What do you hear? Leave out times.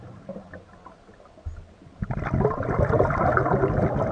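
Scuba breathing through a regulator underwater.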